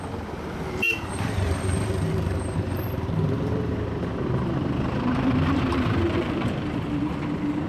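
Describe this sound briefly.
Motorcycles running along a road, their engine notes shifting up and down in pitch over road noise.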